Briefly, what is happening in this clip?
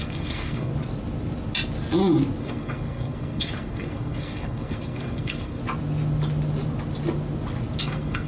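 Wet, sticky eating sounds of corn on the cob dipped in cheese sauce: scattered lip smacks and clicks of chewing.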